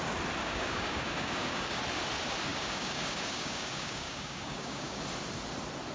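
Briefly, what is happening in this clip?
Rough ocean surf breaking and washing up a sandy beach in a steady rushing wash, with wind buffeting the microphone.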